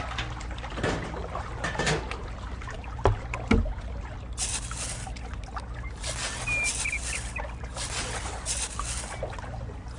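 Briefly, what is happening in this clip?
Dry sand and cement are scooped with a small spoon and poured from miniature pails into a toy concrete mixer's can drum, a rustle in stretches with small clinks and knocks.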